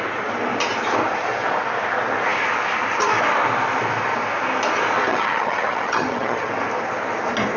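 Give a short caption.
A flat spatula stirring spinach and fish head in a metal kadai, with scattered knocks and scrapes of the spatula against the pan over a steady sizzle of the cooking food.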